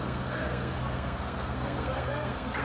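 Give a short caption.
Heavy diesel engine running steadily.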